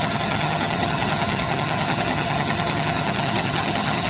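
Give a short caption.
Lister-type single-cylinder diesel engine running steadily, driving an irrigation water pump, with water gushing from the pump's outlet pipe.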